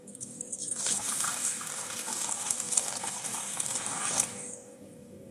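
Water poured from a steel pot into a metal karahi, a steady splashing pour that starts about half a second in and stops about three-quarters of the way through.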